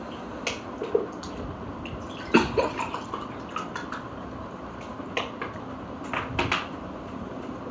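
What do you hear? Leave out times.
A drinking glass being handled and drunk from: a few short knocks and clinks.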